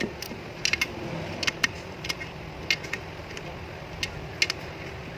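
Ratchet wrench tightening a fastener on the rear housing of an alternator: sharp metal clicks at irregular spacing, a few a second, as the handle is worked back and forth.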